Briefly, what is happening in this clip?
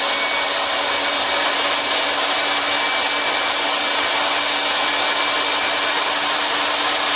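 Vintage electric drill running through a Versamatic 4400 drill speed reducer, the motor spinning up to a steady whine.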